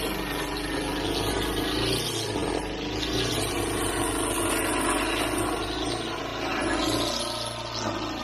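Gas walk-behind lawn mower engine running steadily while cutting tall grass, its note wavering a little as the load changes.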